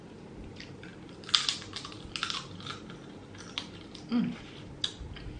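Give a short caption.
Cooked Dungeness crab being picked apart by hand and eaten.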